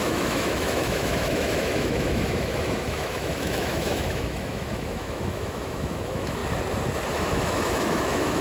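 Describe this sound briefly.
Ocean surf: a steady rush of breaking waves that swells and fades.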